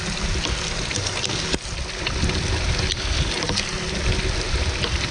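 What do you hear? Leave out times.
Rain pattering on a boat and the lake surface, with scattered sharp drop ticks.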